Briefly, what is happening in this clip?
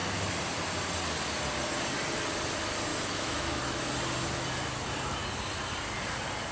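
Steady background rumble and hiss with a low hum underneath, like distant traffic or building noise.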